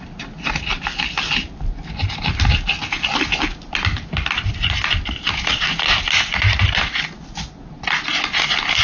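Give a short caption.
A plastic spatula scraping pressed eyeshadow out of the pans of a makeup palette, in repeated short bouts of scratchy scraping with brief pauses.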